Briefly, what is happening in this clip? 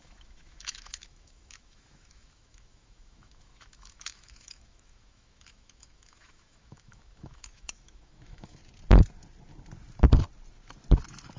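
Rock-climbing handling noise.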